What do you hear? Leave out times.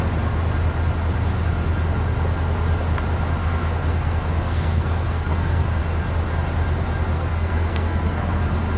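BNSF diesel-electric locomotives running with a steady low rumble.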